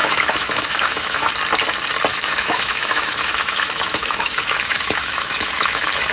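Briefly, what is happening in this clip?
Breaded cutlet deep-frying in a pan of oil: a steady sizzle with many small crackles and pops.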